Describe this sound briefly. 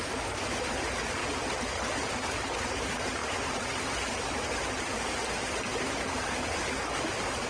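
Shallow creek water rushing steadily over rocks and through a sluice box, with a few sharp clicks from a shovel digging gravel in the streambed.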